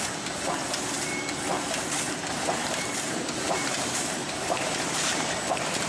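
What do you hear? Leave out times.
HTH-120G automatic horizontal cartoning machine running, with a steady clatter of many sharp mechanical clacks over a constant high-pitched whine.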